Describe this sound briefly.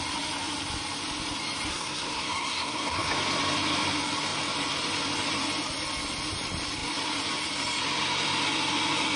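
Band sawmill running with its blade cutting through a teak log: a loud, steady sawing noise over the machine's low hum, which changes in tone a few times.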